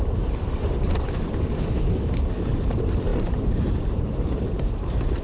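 Mountain bike riding fast down a dirt singletrack, heard from a helmet camera: a steady rumble of wind on the microphone and tyres on dirt, with a few sharp clicks as the bike rattles over bumps.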